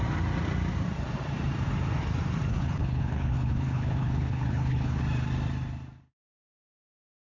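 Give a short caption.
Tuk-tuk's motorbike engine running steadily under a passenger riding through street traffic.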